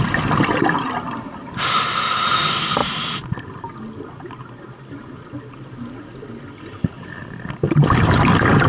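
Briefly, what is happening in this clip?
Scuba diver breathing through a regulator underwater.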